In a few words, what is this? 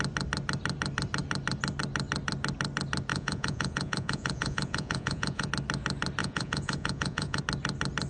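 fuel pump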